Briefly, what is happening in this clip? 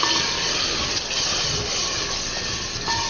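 Food sizzling in a hot cooking pot, with a few clinks of a utensil stirring.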